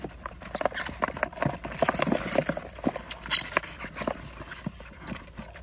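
Live crabs clattering in a polystyrene cooler as its lid is handled: rapid, irregular clicks and knocks of shells and claws against each other and the foam box.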